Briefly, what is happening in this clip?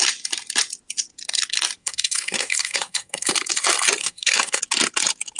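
Upper Deck Series One hockey card pack being torn open by hand and its wrapper crinkled while the cards are pulled out.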